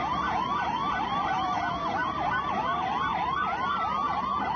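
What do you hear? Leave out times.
Several emergency-vehicle sirens sounding together.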